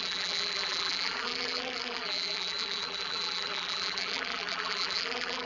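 X550AIOP quadcopter's brushless motors and propellers whining steadily at several pitches, which waver slightly as the motor speeds shift in flight. The sound comes over the FPV video downlink.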